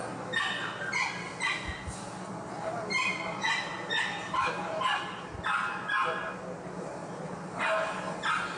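A dog barking in a string of short yaps, about one or two a second.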